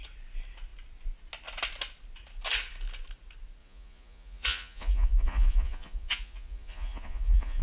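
Nerf dart blaster clacking, several sharp clicks of priming and firing a second or two apart, amid rustling and handling noise.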